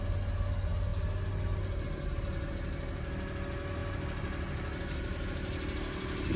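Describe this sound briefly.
The 1992 Suzuki Carry's 657 cc F6A three-cylinder engine idles steadily.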